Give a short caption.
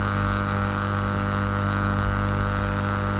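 Steady electrical mains hum with a buzzy stack of even overtones, unchanging throughout.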